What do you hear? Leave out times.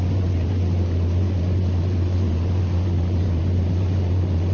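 Motorboat engine running steadily underway with an even, deep drone, with water rushing past the hull.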